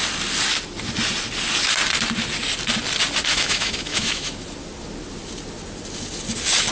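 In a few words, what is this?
fabric rustling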